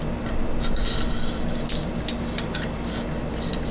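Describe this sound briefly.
Small clicks, taps and rubbing from handling a KME knife sharpener while its guide rod and stone holder are set up.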